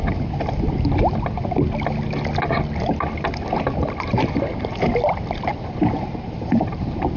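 Lake water splashing and lapping against a bass boat's hull as a bass is lowered by hand into the water and released. A few sharper splashes stand out a few seconds in.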